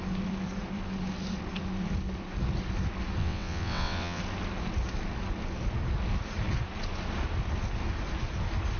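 Wind buffeting the microphone while riding a bicycle: a loud, uneven low rumble, with a steady low hum that fades out about two seconds in.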